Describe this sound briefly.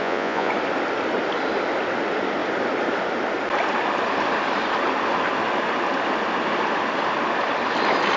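Steady rushing of a shallow, rocky river's flowing water.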